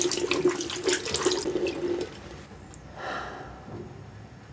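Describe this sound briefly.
Water running from a tap into a sink, splashing steadily.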